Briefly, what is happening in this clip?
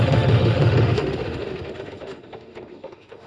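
John Deere tractor's diesel engine running with a steady, rapid chatter.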